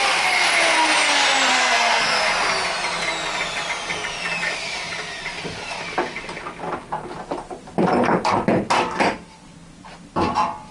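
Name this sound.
circular saw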